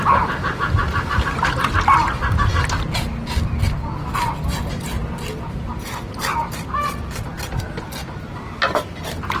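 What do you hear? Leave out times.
Hands swishing and handling barracuda pieces in a metal bowl of water.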